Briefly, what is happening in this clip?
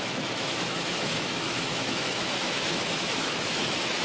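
Heavy rain pouring onto a car's roof and windshield, heard from inside the car as a steady, dense hiss that doesn't let up.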